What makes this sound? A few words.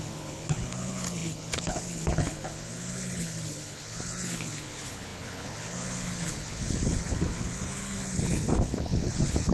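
motor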